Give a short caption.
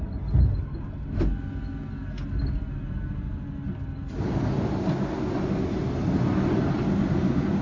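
Inside a kei van's cabin, the engine runs at low speed as the van creeps forward.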